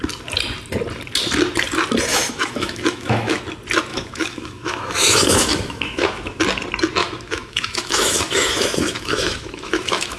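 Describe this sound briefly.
Close-miked eating by several people: wet chewing and slurping of saucy braised monkfish and bean sprouts.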